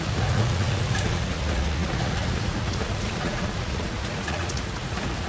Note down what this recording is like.
Labour day ORTF recording from balcony during confinement, rain and drops on the balcony